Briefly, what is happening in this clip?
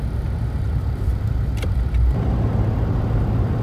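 Car driving: steady engine hum and road noise.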